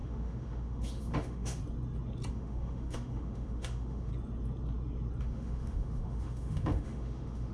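Wet mouth clicks and smacks of someone gnawing meat and gristle off a T-bone steak bone: about a dozen short, sharp ticks at irregular intervals over a steady low hum.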